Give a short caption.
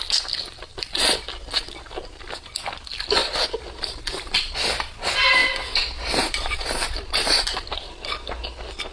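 Close-miked eating sounds: biting into a green chili pepper and chewing spicy braised pork intestines, with a steady run of quick, irregular crunches and wet mouth clicks.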